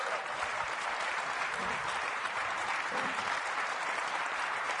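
Large audience applauding steadily, a dense sustained clapping.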